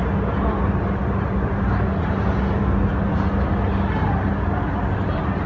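Escalator running: a steady low machine hum. Faint voices are heard in the background.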